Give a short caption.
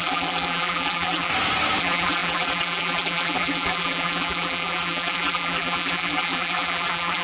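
Sawmill band saw running steadily, its blade cutting lengthwise through a gmelina log.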